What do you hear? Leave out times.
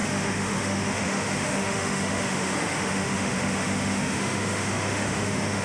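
Restored Fiat AS.6 V-24 aero engine running steadily on a test stand, its spinning propellers and flaming open exhaust stacks giving a loud, continuous drone. The engine note steps up slightly a couple of times.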